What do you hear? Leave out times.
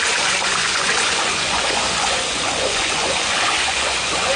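Steady rush of flowing stream water, with light splashing from a hand paddling in the water.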